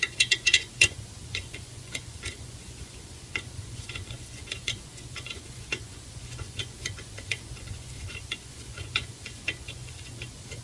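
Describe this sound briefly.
Scattered small metallic clicks and ticks, bunched in a few clusters, from a screwdriver turning the small screws and nuts that fix sheet-metal brackets onto a Stirling engine kit's metal base. A low steady hum lies under them.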